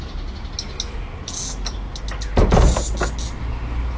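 A double door shutting with one short, loud thud about two and a half seconds in, followed by a couple of light clicks, over a steady low rumble.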